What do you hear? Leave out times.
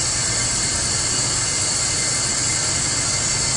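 Steady hiss with a low hum underneath, from an LG system air conditioner's outdoor unit running.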